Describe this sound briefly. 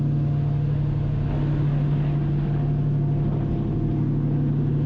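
Passenger ferry's engines droning steadily: a deep, even hum of several low tones under a rushing hiss of wind and churning water.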